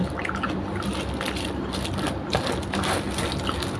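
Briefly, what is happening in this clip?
Close-up wet chewing and mouth noises of someone eating by hand, with many small clicks, while fingers pick through saucy food on a foil tray.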